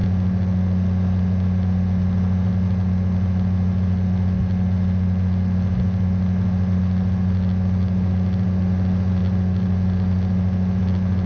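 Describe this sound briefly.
Beaver RX 550 ultralight's engine and propeller running steadily in flight: an even, deep drone that holds one pitch throughout.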